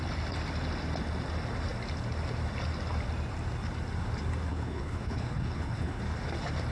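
Wind buffeting the microphone with a steady low rumble, over the soft lapping of a calm sea against shoreline rocks, with a few faint scattered clicks.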